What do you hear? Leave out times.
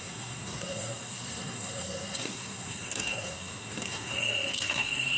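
Steady flow of a river with light splashing as bamboo stalks are washed by hand in the shallows.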